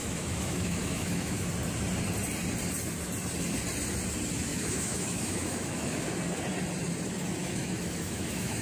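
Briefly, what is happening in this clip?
Florida East Coast Railway mixed freight train passing close by, its autoracks, tank car and covered hoppers rolling along the track with a steady, loud noise of steel wheels on rail.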